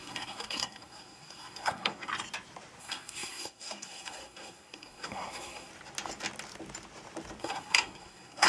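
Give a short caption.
Intel stock CPU cooler being handled and lifted off a motherboard: irregular clicks, rattles and scrapes.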